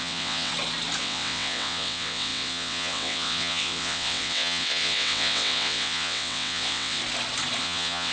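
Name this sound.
water splashing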